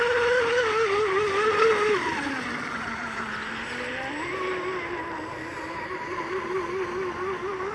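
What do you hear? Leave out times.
Electric RC speedboat motor whining at speed on a 6S battery, its pitch rising and falling over and over as the throttle opens and closes. The tone wavers quickly while the boat runs flat out.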